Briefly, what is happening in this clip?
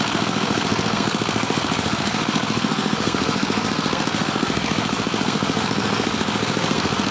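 Engine of a homemade circular saw bench running steadily with its blade spinning.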